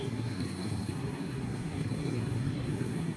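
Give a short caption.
A dense mass of small motorcycles and scooters running and creeping forward together, their engines blending into one steady, unbroken drone.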